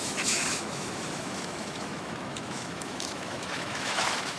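Storm wind blowing steadily, with a louder gust about half a second in and another near the end.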